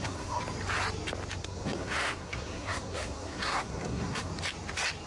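Footsteps scuffing on concrete: a series of irregular shoe scrapes and steps.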